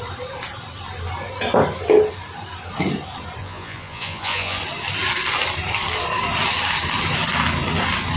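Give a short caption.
Onions and curry leaves sizzling in hot oil on a flat tawa.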